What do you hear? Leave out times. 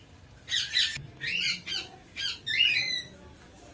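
A bird calling repeatedly.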